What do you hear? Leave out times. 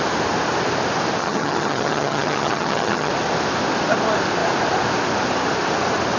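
Shallow rocky river rushing over boulders in white-water rapids: a steady, loud rush of water.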